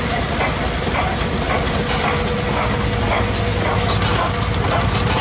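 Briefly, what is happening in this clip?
Vintage horizontal stationary oil engines with heavy flywheels running slowly.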